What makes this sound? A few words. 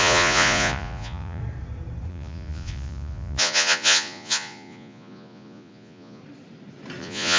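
power tool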